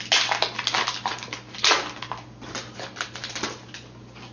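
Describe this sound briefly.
Foil wrapper of a hockey card pack being torn open and crinkled by hand.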